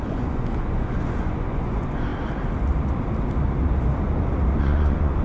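Honda CB125's single-cylinder engine idling in neutral, a steady low rumble.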